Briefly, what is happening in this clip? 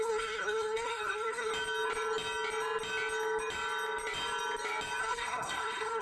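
Temple bells rung rapidly and without pause during an aarti, a steady clangour of overlapping ringing tones.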